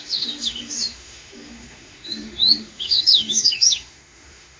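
Double-collared seedeater singing two quick phrases of rapid, sweeping whistled notes, the second starting about two seconds in. A faint low note repeats steadily underneath.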